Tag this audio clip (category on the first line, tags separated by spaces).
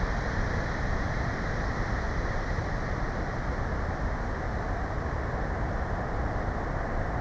Soundscapes > Nature
field-recording nature soundscape phenological-recording alice-holt-forest meadow natural-soundscape raspberry-pi